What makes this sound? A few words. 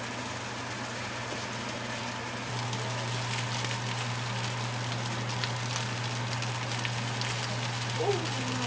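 sizzling food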